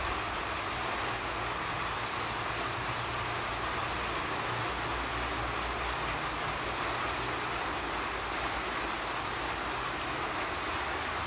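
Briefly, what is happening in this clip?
A steady rushing noise with a faint low rumble underneath, unchanging throughout.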